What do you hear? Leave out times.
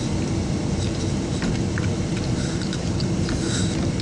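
Steady low rumble in the background.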